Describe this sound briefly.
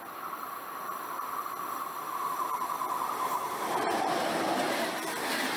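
A train approaching and passing at speed: a whining tone swells and drops a little in pitch.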